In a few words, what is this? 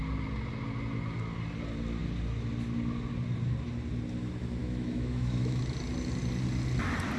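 bus engine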